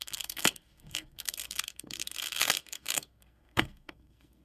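A smartphone battery being levered out with a plastic pry tool: the adhesive beneath it tears with crackling and scraping in bursts, then a couple of sharp clicks near the end.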